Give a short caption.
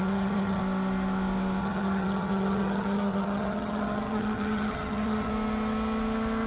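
Inline-four sportbike engine cruising at a steady 60 mph roll.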